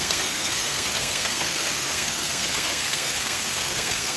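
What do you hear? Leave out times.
Heavy hail falling with rain, hailstones pelting the ground in a steady, dense clatter.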